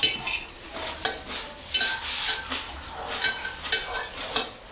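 Metal forks clinking and scraping against ceramic dinner plates while eating salad: a string of sharp, irregular clinks, some with a short ring.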